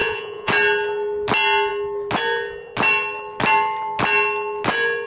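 A rapid string of gunshots, each ringing a steel target: eight sharp cracks about three-quarters of a second apart, each followed by a bell-like ring that dies away.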